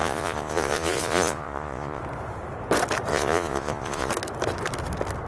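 Cardboard display box and its clear plastic window crackling and crunching under a sneaker's weight, as a foot presses down on the boxed 1:18 die-cast Ferrari model. It comes in two spells of crackling, the second starting about three seconds in.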